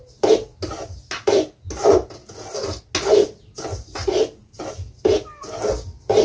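Metal ladle scraping and stirring dry semolina in a steel kadai, in regular rasping strokes about two a second, as the semolina is dry-roasted.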